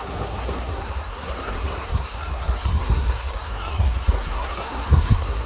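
Fast-flowing water rushing along an earth channel, a steady rushing hiss, with low gusty rumbles of wind on the microphone now and then.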